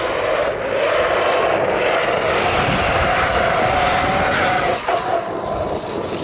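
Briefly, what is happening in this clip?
ARRMA Outcast 8S, a large brushless electric RC stunt truck, driving on sand, its motor whine rising and falling in pitch with the throttle over a rough low rumble.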